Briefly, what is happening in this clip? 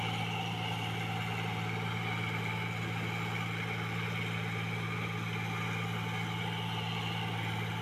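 New Holland 1545 combine harvester running steadily at working speed as it cuts and threshes rice, a constant deep engine drone with the machinery's whirr over it.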